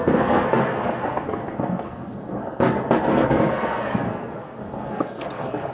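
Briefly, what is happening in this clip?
Fireworks going off.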